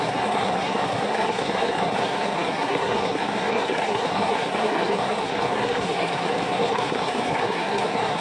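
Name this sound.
truck engine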